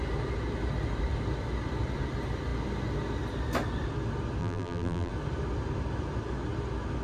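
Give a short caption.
Cabin sound of an electric light-rail tram running: a steady low rumble with thin electric whining tones, one of which glides down in pitch, and a few short clicks.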